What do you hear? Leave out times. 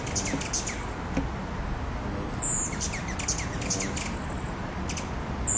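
Hummingbird giving faint, repeated high-pitched chirps and buzzy squeaks in short bouts, over a soft steady background hiss.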